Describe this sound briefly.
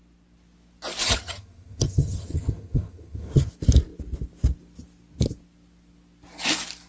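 Handling noises.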